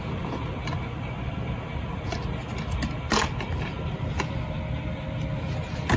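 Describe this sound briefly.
A white plastic DVD keep case being opened and snapped shut: a series of sharp plastic clicks and snaps, about seven in all.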